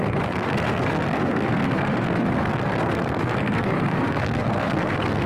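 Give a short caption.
Loud, steady wind rush on the microphone mixed with vehicle noise from riding a motorcycle.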